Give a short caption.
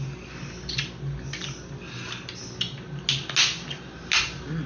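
Snow crab leg shells cracking and snapping as they are broken apart by hand: a string of sharp cracks.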